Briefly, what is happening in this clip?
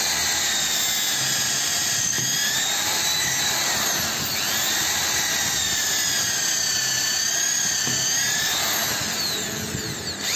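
300 W Buildskill corded electric pistol-grip drill running at speed, boring holes into a wooden block; the motor whine wavers as the bit loads and unloads.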